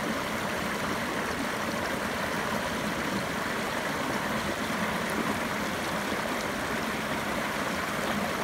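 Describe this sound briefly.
Shallow stream water flowing steadily over rock.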